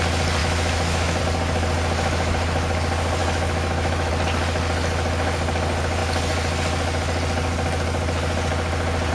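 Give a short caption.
Engine-driven water pump running steadily, with the rushing hiss and splash of a high-pressure water jet blasting oyster shell off a barge into the water.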